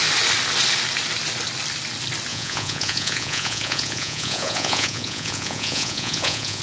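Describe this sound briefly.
Peeled boiled eggs deep-frying in hot oil in a kadhai: a steady sizzle with dense crackling and small pops.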